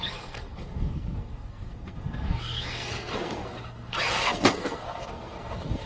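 Traxxas Maxx RC monster truck driving, its brushless electric motor whining up in pitch as it accelerates about halfway through, with tyre noise on the road and two louder rushes of noise as it drives near.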